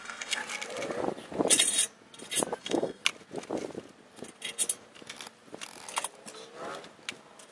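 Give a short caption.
Clinking, clicking and scraping of hand tools and small metal parts as the saw frame's wheels are worked on.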